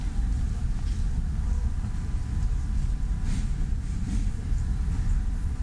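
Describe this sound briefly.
Steady low rumble of ambient noise in a large, near-empty airport terminal hall, with a few faint clicks and a faint steady hum.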